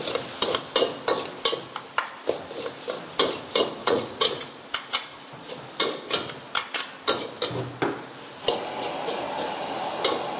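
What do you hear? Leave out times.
Stir-frying noodles in a wok over a gas burner: a metal ladle and tongs clack and scrape against the wok in quick, irregular strikes over a sizzle from the water just added to the hot pan.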